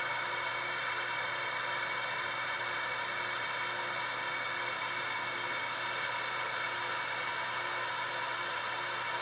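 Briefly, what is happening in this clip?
Laser engraving machine running while it engraves a ring held in a rotary chuck: a steady whirring hum with several fixed tones over a hiss.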